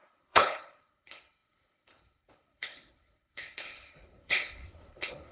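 A person clapping their hands: a series of sharp single claps about every three-quarters of a second, coming quicker near the end.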